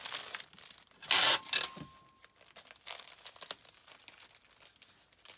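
Plastic poly mailer crinkling and rustling as it is handled, with one loud, short rip about a second in.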